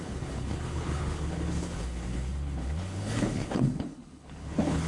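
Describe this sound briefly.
Jeep Cherokee engine running at low revs, its pitch rising and falling as it crawls over rocks on a trail.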